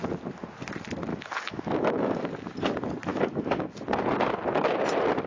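Wind buffeting the camera's microphone, an irregular rumbling noise that grows louder about one and a half seconds in.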